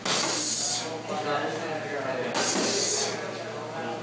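Boxing gloves striking focus mitts: two sharp smacks about two seconds apart, each echoing briefly off hard walls.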